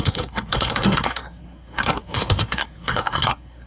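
Typing on a computer keyboard: a quick, continuous run of keystrokes for about a second and a half, then three short bursts of keys, stopping shortly before the end.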